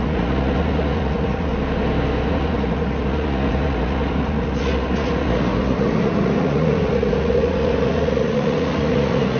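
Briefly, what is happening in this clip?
Cabin sound of a 1990 Gillig Phantom transit bus under way, its Cummins L-10 diesel driving through a Voith D863.3 automatic transmission. The engine note climbs steadily as the bus gathers speed.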